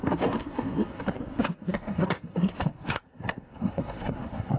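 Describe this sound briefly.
A BMW E46 headlight assembly being handled and put back together by hand: irregular plastic clicks, taps and knocks as the housing and lens are fitted.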